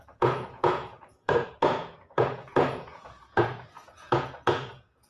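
Hammer tapping a part into its seat on an electric pump motor's aluminium end plate: about nine taps, roughly two a second, each with a brief ring, stopping about five seconds in.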